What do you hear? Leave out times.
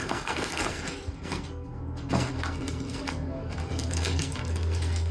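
Plastic packaging bags rustling and crinkling as they are handled and opened.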